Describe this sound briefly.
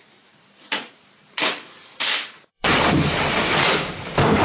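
Several short, sharp knocks.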